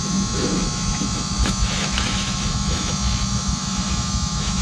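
Steady electrical hum and buzz with a low rumble underneath, over faint, uneven scratching of a pencil being drawn around a cup on the wing's fabric covering, with a few small clicks.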